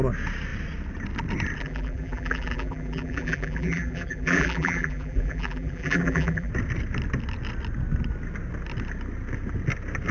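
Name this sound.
axe and halligan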